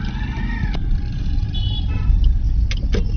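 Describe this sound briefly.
Steady low rumble of a vehicle driving along a road, heard from on board, growing slightly louder. A few light clicks and short high-pitched tones sound over it.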